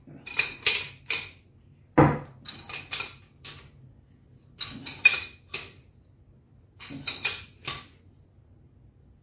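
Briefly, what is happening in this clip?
Metal hand tools and pipe fittings being picked up and handled on a wooden table: irregular clinks and clatters.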